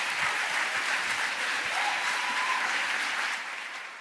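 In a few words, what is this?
applause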